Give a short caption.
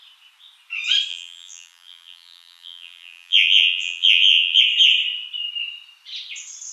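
A songbird singing.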